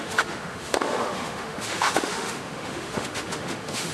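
Tennis rackets striking the ball back and forth in a rally, a string of sharp pops over a steady low crowd hush.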